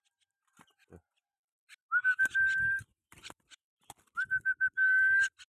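Whistling at a steady high pitch: one held whistle about one and a half seconds in, then a few short toots running into a second held whistle near the end, with light clicks in between.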